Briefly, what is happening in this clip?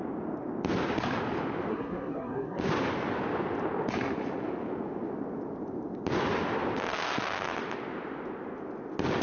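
A firework cake (battery) firing its shots one after another.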